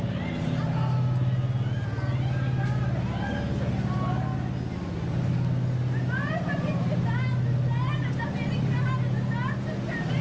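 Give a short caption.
Deep, steady engine drone of a restored WWII tank running close by, swelling and easing slightly, under the chatter of a crowd.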